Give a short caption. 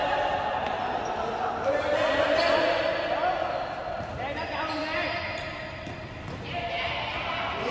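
A futsal ball being kicked and bouncing on a hard indoor court.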